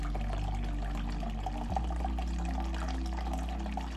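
Liquid pouring in a steady stream from a tipped glass jar through a perforated plastic draining lid into a pot of liquid.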